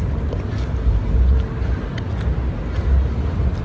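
A person chewing a bite of grilled sandwich, with a few faint crunches and mouth clicks over a steady low background rumble.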